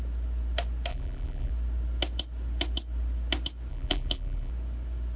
Sound effects > Objects / House appliances
just some mouse clicks recorded on an iphone